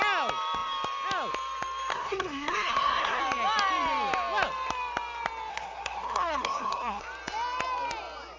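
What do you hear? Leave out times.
A group of children cheering, shrieking and clapping.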